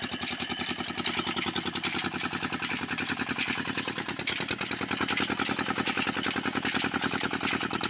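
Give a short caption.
Stationary single-cylinder diesel engine running steadily with a rapid, even firing beat while driving flat belts.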